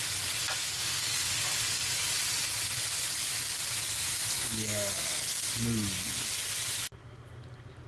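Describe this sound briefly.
Seasoned meat chunks sizzling hard in a hot nonstick skillet as they are stirred and turned with a spatula.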